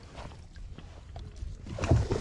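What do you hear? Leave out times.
Irregular knocks and bumps on a plastic kayak hull with water sloshing as a dog clambers off the bow into the reeds.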